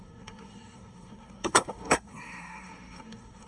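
Crescent wrench knocking and clicking against the plastic back cap nut of an MC4 solar connector as the nut is turned loose: two sharp knocks a little under two seconds in, then a brief scraping sound.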